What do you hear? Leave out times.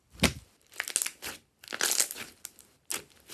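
Hands kneading, stretching and pressing a large mass of fluffy slime mixed with foam beads: irregular sticky squelches and crackling pops of trapped air, with a couple of short quiet pauses.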